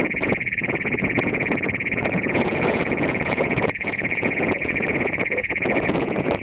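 Great Plains toad (Bufo cognatus) calling with its vocal sac blown up: one long, loud, steady high trill that cuts off about six seconds in, after which a fainter trill carries on behind it.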